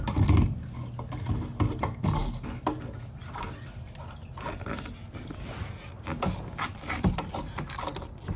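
In-tank fuel pump assembly being worked up out of the fuel tank opening: repeated scraping, rubbing and small knocks of the plastic housing against the tank's metal mounting ring. The loudest knock comes about half a second in.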